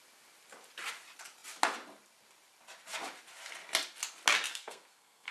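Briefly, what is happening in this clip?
Thin galvanized sheet-metal lid of a soldered ammunition can liner being bent and peeled back by hand, crinkling and rattling in irregular bursts with a few sharp clicks.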